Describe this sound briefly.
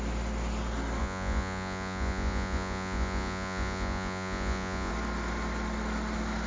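Crane truck's diesel engine running steadily, driving the hydraulics as it lifts the streetcar.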